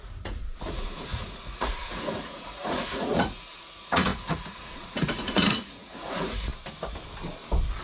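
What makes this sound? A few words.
sander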